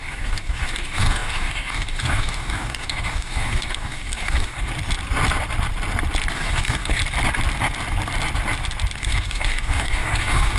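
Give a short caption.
Mountain bike ridden fast down a gravel singletrack: wind buffeting the microphone as a steady low rumble, tyres crunching on the gravel, and frequent knocks and rattles from the bike over bumps.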